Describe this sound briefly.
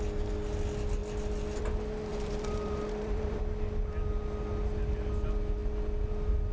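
Bobcat skid-steer loader's diesel engine and hydraulics running steadily under a low rumble.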